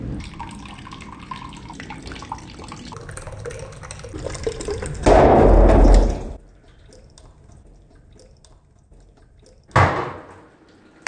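Water trickling and dripping through a plastic marble-run funnel into a plastic cup, then a loud rushing sound lasting about a second. Two short sharp knocks follow later.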